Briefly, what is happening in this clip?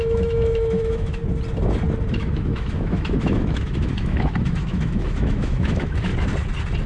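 Wind and ride noise on a trike-mounted action camera while moving, a dense low rumble throughout.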